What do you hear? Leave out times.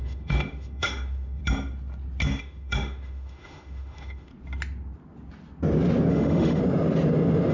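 Thin steel plates clinking lightly as they are stacked one on another, a run of short sharp clicks that grows denser and louder.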